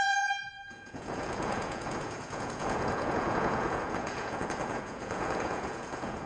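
Game-start horn sounds briefly, then paintball markers fire rapidly for about six seconds, many shots running together into a dense rattle that dies away near the end.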